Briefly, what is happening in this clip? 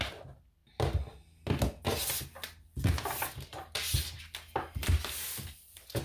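Tarot cards being shuffled, cut and laid out on a tabletop: a run of short slaps, riffles and taps.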